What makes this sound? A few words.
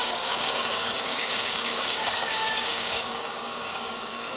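dishwashing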